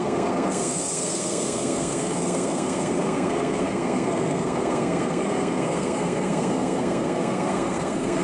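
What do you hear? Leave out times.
Tokyu electric commuter train running at the station platform: a steady loud rumble of wheels and traction motors.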